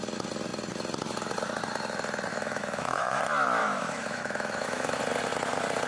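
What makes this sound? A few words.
chainsaw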